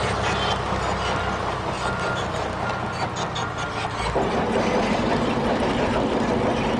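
Bulldozer's diesel engine running steadily, its sound changing about four and a half seconds in.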